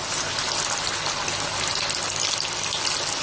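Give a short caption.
Hot oil sizzling and crackling steadily as balls of mashed yam tikki mixture fry in it.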